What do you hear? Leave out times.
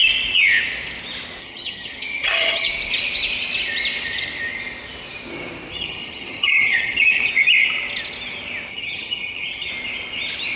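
Small birds chirping in repeated bursts of rapid short calls, with a few sharp taps of a knife cutting down onto a wooden chopping board.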